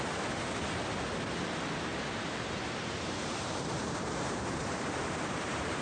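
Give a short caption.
Ocean surf breaking on a beach.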